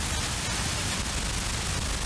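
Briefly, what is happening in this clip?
Shortwave software-defined radio receiver's audio output giving loud, steady static and hiss, heaviest at the low end, while it is tuned across the 20 to 24 MHz band. The uploader takes this for man-made interference across all bands.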